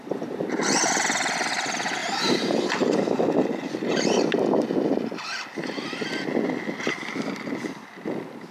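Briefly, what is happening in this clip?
Redcat Volcano 18 electric RC monster truck driving on rough concrete.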